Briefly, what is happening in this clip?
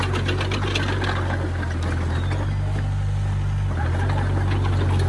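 Diesel engine of a Komatsu D20P bulldozer running steadily at work, its note shifting several times as the load changes.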